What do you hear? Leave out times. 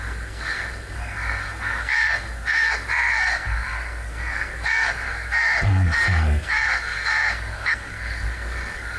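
House crows cawing: harsh caws in bouts of three or four.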